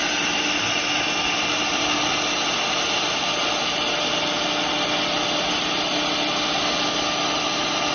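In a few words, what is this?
CNC spindle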